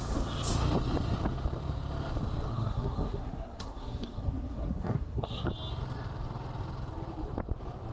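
Road and engine noise of a motorcycle riding through city traffic: a steady low rumble with scattered small knocks. A short high horn beep sounds about five and a half seconds in.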